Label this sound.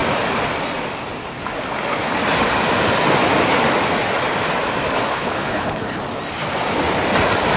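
surf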